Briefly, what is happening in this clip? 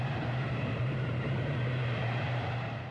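A loud, steady rumbling roar with a low hum beneath it, starting abruptly.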